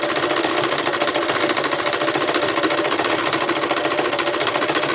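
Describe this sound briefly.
Sewing machine running steadily as it stitches through coiled fabric-wrapped rope to build a rope bowl.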